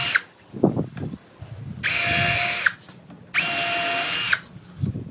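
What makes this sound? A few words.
drill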